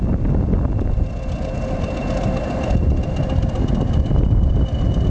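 Class 20 diesel locomotive D8188, with its English Electric eight-cylinder turbocharged diesel, running as it shunts a wagon at walking pace. A deep engine rumble carries a steady high whistle that creeps slightly up in pitch.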